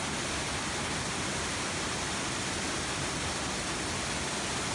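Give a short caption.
Steady rushing of a waterfall and whitewater rapids pouring over rock.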